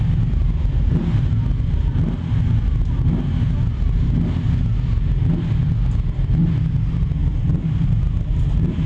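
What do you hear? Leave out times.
Kawasaki ZX-10R race bike's inline-four engine idling steadily on its paddock stand through an Arrow exhaust, a loud, even low rumble with no revs.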